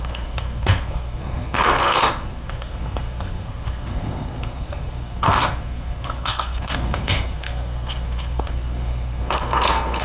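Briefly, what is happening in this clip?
Hard plastic Lego bricks clicking and snapping together by hand, with scattered sharp clicks and several short bursts of rattling as pieces are handled, over a steady low hum.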